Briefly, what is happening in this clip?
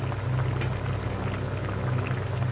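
Egg curry gravy bubbling and crackling as it simmers in a pan, over a steady low hum.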